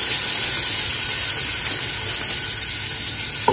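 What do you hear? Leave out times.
Chicken pieces sizzling as they are laid into hot oil in a pot with fried green chillies.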